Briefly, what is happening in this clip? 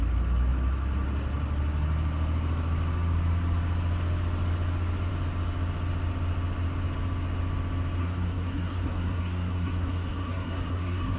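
Truck engine running steadily, heard from inside the cab: a constant low drone with road and cab noise over it.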